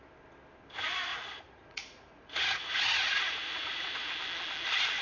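Cordless drill-driver running slowly to drive a long screw into a plastic bracket: a short pulse about a second in, a sharp click, then a steadier run from about two and a half seconds on.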